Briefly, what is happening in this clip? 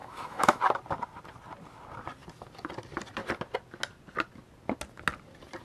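Paper being handled close to the microphone.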